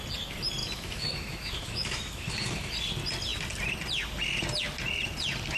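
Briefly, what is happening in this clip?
Cattle hooves clip-clopping on wet brick paving as the cows walk away.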